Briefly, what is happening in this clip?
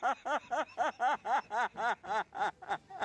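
Hard, breathless laughter.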